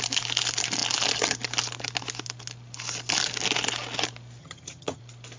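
Foil trading-card pack wrapper being torn open and crinkled by hand, a dense crackling that stops about two-thirds of the way in, followed by a few soft clicks as the cards are handled.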